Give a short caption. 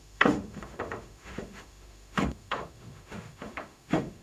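Bamboo slats knocking and clattering against a wooden railing frame as they are slotted in by hand.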